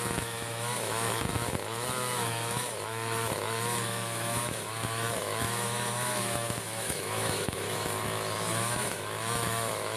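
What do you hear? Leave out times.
Backpack brush cutter with a modified Koshi 63cc two-stroke engine running continuously while its line head cuts through thick grass. The engine pitch wavers up and down as it meets the grass. The throttle is held back from full because the flexible drive hose would be damaged if it were pressed hard.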